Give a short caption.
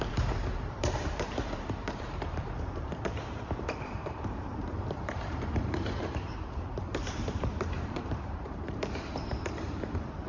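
Football kicked and juggled with the feet in freestyle lower-body tricks.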